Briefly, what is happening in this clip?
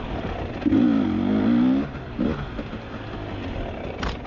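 Dirt bike engine revving up and falling back over and over as the throttle is opened and closed on a rough trail.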